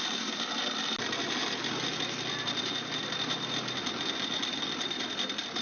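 Electric cotton candy machine running, its motor spinning the spinner head with a steady whirring whine, amid street noise. A low hum comes in about a second in and stops about four seconds in.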